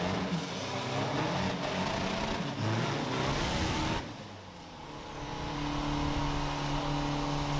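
Drag-racing pickup truck revving hard with its rear tyres spinning in a burnout, then driving away down the strip. The noise drops abruptly about four seconds in, leaving a steady engine drone.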